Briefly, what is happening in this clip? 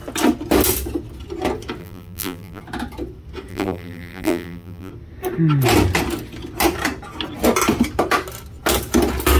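Irregular clicks, knocks and clatter of a circuit board and metal parts being handled and worked out of a sheet-metal instrument chassis.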